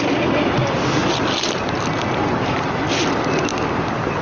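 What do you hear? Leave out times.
Dry leaf litter crunching and rustling in a few short bursts.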